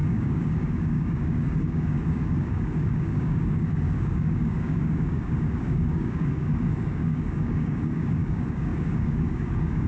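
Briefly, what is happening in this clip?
Steady low rumble of airliner cabin noise in flight, the engines and rushing air heard from a window seat of an Airbus A320.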